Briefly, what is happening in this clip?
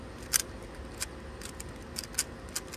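3x3 plastic Rubik's cube being turned by hand.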